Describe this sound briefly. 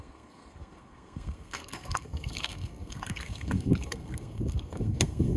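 Slotted metal skimmer stirring chunks of beef heart in water in a cast-iron cauldron: sloshing and splashing, with clinks and scrapes of the skimmer against the pot.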